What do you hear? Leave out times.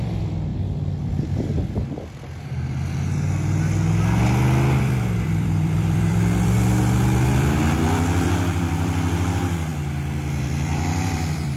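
Airboat's engine and propeller running loud, the pitch rising and falling several times as it runs across the grass.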